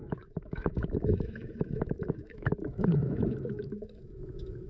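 Muffled water sloshing and gurgling around the camera at the sea surface, broken by many irregular knocks and clicks as gloved hands handle a speared fish.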